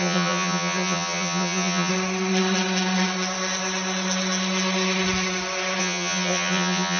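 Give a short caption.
Electric random orbital sander running steadily with an even motor hum as it sands old paint off a wooden door.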